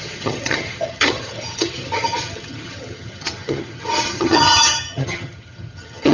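Spatula scraping and knocking against a metal wok while chicken and onions are stirred: irregular clanks, with a longer ringing scrape about four and a half seconds in.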